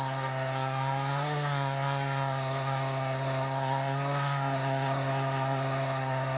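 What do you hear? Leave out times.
Small 50cc Husqvarna 445 two-stroke chainsaw with a ripping chain, milling lumber along a log.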